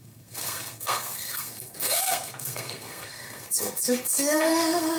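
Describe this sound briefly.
Plastic makeup cases and small items clicking and rustling as they are handled and sorted.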